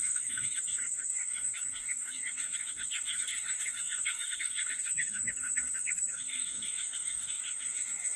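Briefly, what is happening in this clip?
A steady, high-pitched insect drone with a fast run of chirping notes over it for most of the stretch.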